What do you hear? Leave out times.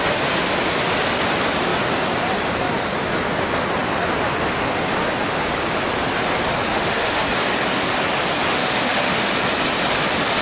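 Ocean surf breaking and washing up the sand.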